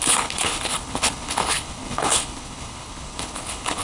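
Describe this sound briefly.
Tarot cards being shuffled and handled by hand.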